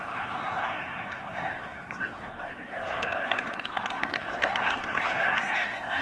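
Overlapping distant shouts and calls from players and sideline teammates on an open field, with no words clear, and a few sharp clicks about halfway through.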